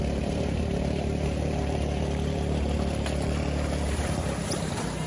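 An engine idling steadily, a low hum that holds one pitch and fades out about four and a half seconds in.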